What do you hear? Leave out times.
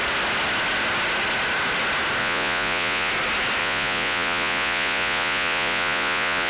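Loud, steady static-like hiss with no distinct sound events, and a faint steady whine underneath.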